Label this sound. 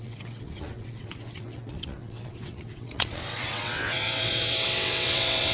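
hair clipper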